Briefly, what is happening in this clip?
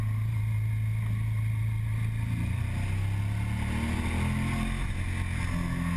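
Sport motorcycle engine running at speed, a loud, steady drone over wind rush.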